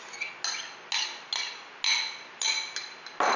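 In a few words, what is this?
whisk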